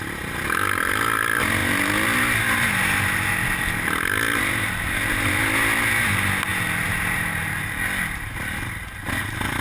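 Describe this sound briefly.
Suzuki RM-Z250's four-stroke single-cylinder engine revving up and down through the gears, heard from on board, with louder surges of throttle several times and wind noise on the microphone.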